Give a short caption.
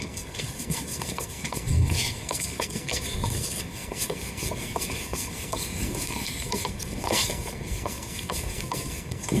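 A screwdriver turning the small screws of a car's mass airflow sensor, with irregular light clicks and scraping of metal on the screw heads and the plastic sensor housing as hands handle the part.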